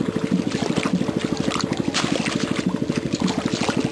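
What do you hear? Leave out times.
Shallow muddy water sloshing and splashing as people wade through it and a bamboo fish-trap basket is pushed down into the water, with a few sharper splashes. Under it runs a steady, fast, low throb.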